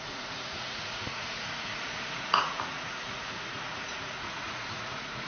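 Grated jaggery and a little water sizzling and bubbling steadily in a hot pan as the jaggery starts to melt into syrup, with one short click about halfway through.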